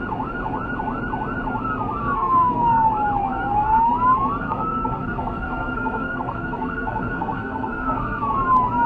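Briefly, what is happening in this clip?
Emergency vehicle siren sounding continuously.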